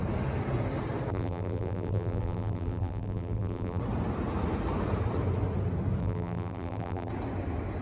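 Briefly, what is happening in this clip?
Train of a GCI wooden roller coaster running along its wooden track.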